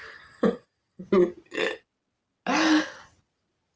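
A woman's short, breathy laughs and exhalations, then one longer voiced exclamation near the end.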